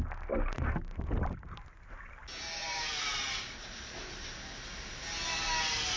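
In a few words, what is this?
camera handling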